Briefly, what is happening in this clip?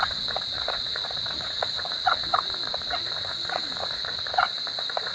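Dusk chorus: a steady high-pitched insect drone.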